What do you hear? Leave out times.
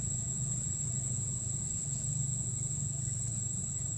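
Steady, high-pitched drone of insects shrilling in the undergrowth, over a constant low rumble.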